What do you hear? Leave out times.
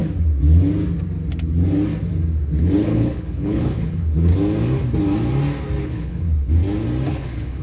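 Off-road vehicle engine running under load, first at a steady rumble.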